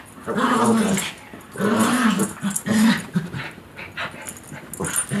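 Small dogs play-growling as they wrestle: a run of short growls, about five in a row with brief pauses between.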